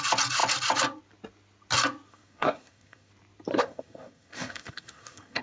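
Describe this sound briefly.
MIG welder arc crackling in two runs.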